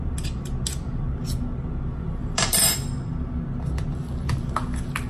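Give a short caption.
Metal fork clicking and scraping against a stainless steel mixing bowl while stirring a thick flour-and-apple-cider-vinegar paste for a sourdough starter.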